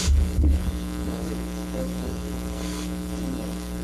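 Steady electrical mains hum from the recording chain, with two low thumps in the first second.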